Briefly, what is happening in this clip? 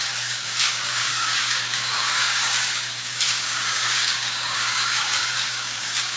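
Vintage Tyco HO slot cars running laps on a plastic slot track: a steady rattling buzz from the small cars, rising and falling a little as they go round, over a steady low hum.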